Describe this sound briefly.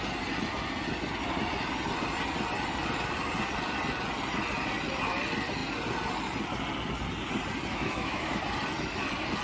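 A machine running steadily with an even mechanical noise throughout.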